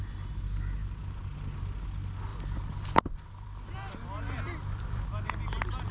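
One sharp knock of a leather cricket ball striking something about three seconds in, over a steady low rumble; faint distant voices follow.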